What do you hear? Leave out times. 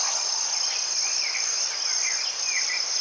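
Outdoor nature ambience: a steady, high insect trilling like crickets.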